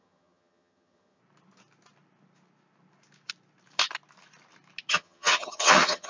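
A trading-card pack being torn open and its foil wrapper crinkled. The rustling crackle starts about halfway through, after a near-silent stretch, and grows louder and denser.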